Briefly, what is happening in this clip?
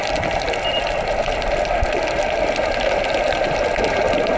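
Underwater sound: a steady, muffled rush of water with many scattered sharp clicks and crackles.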